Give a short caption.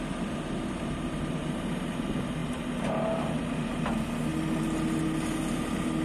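JCB 4CX backhoe loader's diesel engine running steadily while the operator works the hydraulics.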